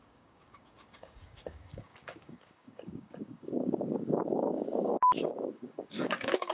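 A person's breathy, wordless vocal sounds fill the second half, loud and irregular. A short high beep sounds about five seconds in.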